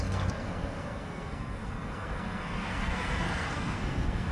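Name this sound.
dripping water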